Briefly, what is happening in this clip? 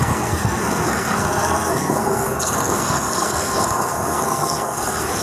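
Water hissing as it leaks and sprays from a black plastic water pipe, slowly getting quieter.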